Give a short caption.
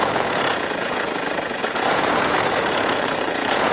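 Two-stroke Husqvarna chainsaw engine converted to power a giant-scale RC airplane, running close up as the plane taxis.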